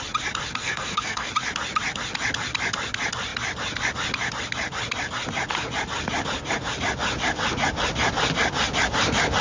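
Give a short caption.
A fire thong sawn rapidly back and forth under a split piece of dry wood, making a rhythmic rasping rub.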